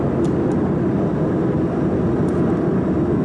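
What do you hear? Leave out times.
Steady machine whir of a running laser mould welding machine and its equipment, with a few faint light clicks.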